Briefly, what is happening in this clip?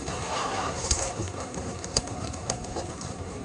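A whisk stirring a wet pumpkin-puree mixture in a glass bowl: faint wet stirring with scattered light clicks of the whisk against the glass.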